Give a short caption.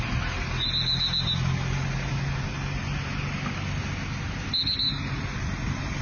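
Voices of people talking beside a road over the steady rumble of traffic and idling vehicles, with four short high-pitched chirps scattered through.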